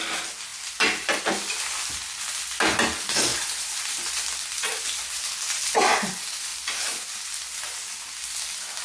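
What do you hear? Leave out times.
Squid and green-onion pancake (pajeon) frying on an electric griddle: a faint steady sizzle, with scattered short knocks and clicks.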